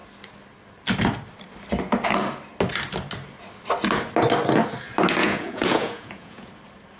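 Wooden mould frame and clamps being handled and taken apart: a string of knocks, clicks and rubbing, with a sharp knock shortly before the sounds stop.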